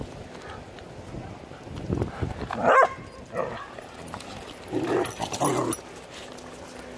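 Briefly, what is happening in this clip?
Several dogs barking in short, scattered barks: a few single barks early on.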